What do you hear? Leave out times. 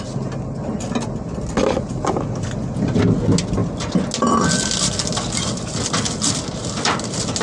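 Handling a metal flood light fixture and its packaging: scattered clicks, knocks and clinks from the metal housing and glass front cover, with paper and plastic rustling in stretches late on.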